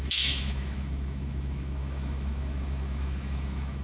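One brief scratchy stroke of a marker on a whiteboard a moment in, then only a faint steady low hum.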